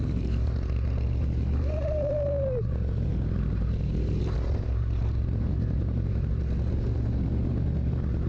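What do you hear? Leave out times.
Motorcycle engine running steadily as the bike rides along.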